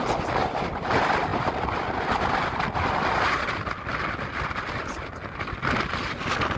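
Gusty wind buffeting the microphone, a rough rushing noise that rises and falls.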